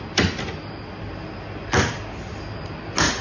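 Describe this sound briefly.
Plastic clips of a black hood vent cover snapping into a Range Rover Sport's hood as the trim is pressed home.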